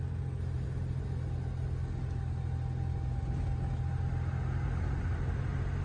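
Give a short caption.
1988 Porsche 911 Turbo's air-cooled, turbocharged flat-six running steadily under way, with road and wind noise, heard from inside the cabin.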